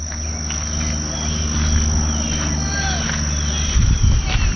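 Insects calling in a steady high-pitched drone, with a few faint chirps. About four seconds in comes a short cluster of low thumps.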